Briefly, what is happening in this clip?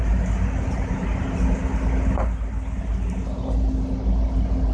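Diesel dump truck engine idling steadily with a low rumble and a constant hum.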